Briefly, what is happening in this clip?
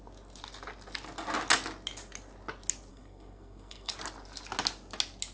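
Plastic bag crinkling in the hands, with scattered clicks and knocks as metal bicycle pedals and a bottle cage are handled and set down.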